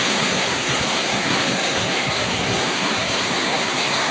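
Steady rush of water from a sailing trimaran's wake and hulls moving through the sea, an even continuous hiss with no separate splashes.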